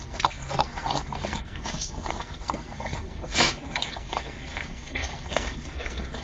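Saint Bernard mother licking and chewing at a newborn puppy: wet, irregular smacking and slurping as she cleans off the birth membrane and works at the cord, with one louder smack a little past the middle.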